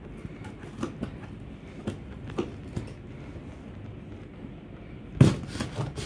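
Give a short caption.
Scissors cutting along the sealed seam of a cardboard box.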